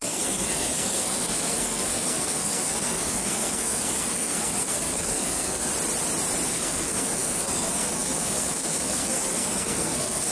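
Steady rush of a waterfall's falling water, even and unbroken, starting just after a moment of silence at the very beginning.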